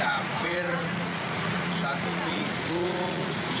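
Voices talking over a steady low hum of an idling car engine, cutting in abruptly at the start.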